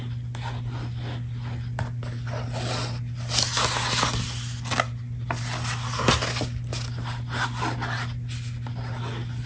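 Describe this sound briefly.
Hands rubbing and scraping over the paper pages and cover of a book close to the microphone, in irregular strokes with a few sharper taps and brief pauses.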